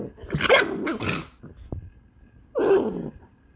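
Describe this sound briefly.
Great Danes growling as they play-wrestle, in a run of low drawn-out growls.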